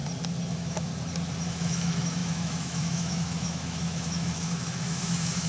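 Kubota DC70 combine harvester's diesel engine and machinery running steadily at work, a constant low drone, with a faint high ticking about three times a second that fades out in the second half.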